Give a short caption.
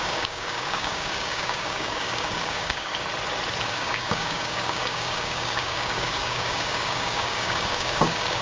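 Sweet potato wedges sizzling steadily in very hot oil in a stainless steel pan, with a few short clicks and scrapes as a fork and wooden spatula turn the pieces.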